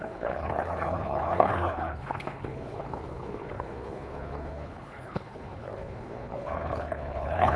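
Large wolf–dog hybrids growling at each other as they wrestle and mouth at one another's necks. The growls come in rumbling bouts, loudest about one and a half seconds in and just before the end.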